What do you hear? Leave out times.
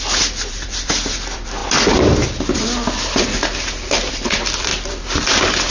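Paper wrapping crinkling and rustling as it is handled and pulled off a charging cable's connector handle in a cardboard box. The rustles are irregular.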